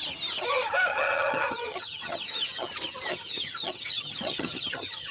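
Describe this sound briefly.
A flock of chickens with many young birds: dense, continuous high peeping and clucking.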